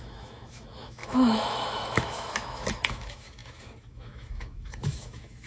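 A deck of oracle cards being shuffled by hand: soft sliding of cards with a few light taps. About a second in there is a soft rush of noise lasting about a second, fading as it goes.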